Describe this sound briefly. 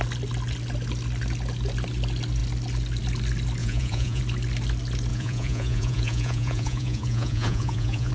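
Steady low hum under a faint, even trickle of running water.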